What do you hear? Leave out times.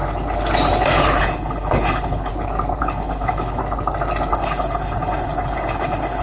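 Pot of cassava leaf stew simmering on an electric hob, a steady bubbling.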